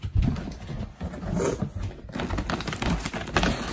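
Cardboard box and paper being handled: rustling and crackling with scattered clicks and knocks as the box's flaps are opened and a paper instruction sheet is pulled out.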